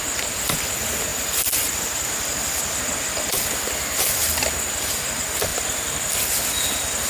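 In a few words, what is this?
hoe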